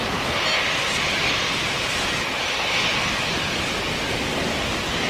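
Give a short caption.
Airbus A320-214's CFM56-5B turbofan engines running at taxi power.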